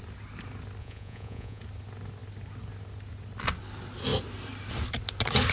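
Rustling and scratching as a hand plays with a kitten in a cardboard box: the kitten's paws and claws scuffing at fingers and cardboard. Faint at first, then a run of scratchy clicks and rustles that grows louder and busier near the end.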